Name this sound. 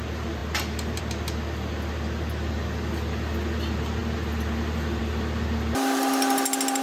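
welding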